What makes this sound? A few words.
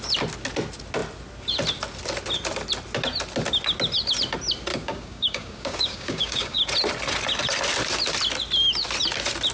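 chicks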